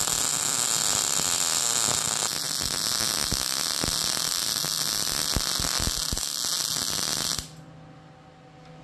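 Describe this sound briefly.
Wire-feed welder laying beads on a steel frame.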